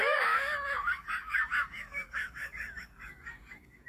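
A woman laughing hard at her own joke: a loud burst of laughter at the start that trails off into a long run of short, high-pitched, squeaky pulses, about four a second, growing fainter.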